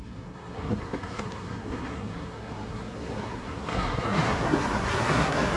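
Ocean surf breaking on the shore, with a wave washing in and swelling loudest about three and a half seconds in, and wind buffeting the microphone.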